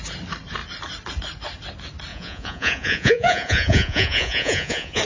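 Snickering laughter in quick short bursts, getting louder about three seconds in. Near the end a phone ringtone starts.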